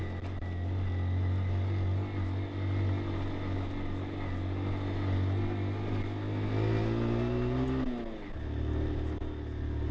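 Honda CG 160 Titan's single-cylinder four-stroke engine pulling in first gear over a loose, rocky dirt road, where second gear won't pull. The revs build gradually, drop suddenly about eight seconds in, then settle back to a steady pull.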